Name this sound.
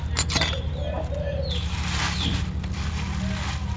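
chick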